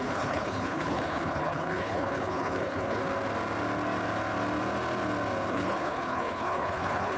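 A 1964 Ford Fairlane super stock drag car doing a burnout, its V8 held loud and steady at high revs while the rear tyres spin and smoke.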